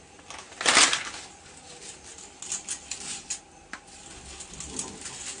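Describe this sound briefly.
Dry spaghetti being pushed into a metal pot of boiling water: scattered light ticks and clicks as the stiff strands knock against the pot rim.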